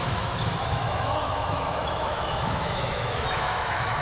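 A ball thudding on a hard gym floor now and then, over steady background chatter from players and onlookers.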